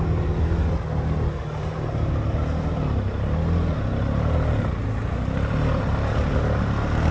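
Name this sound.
ATV engine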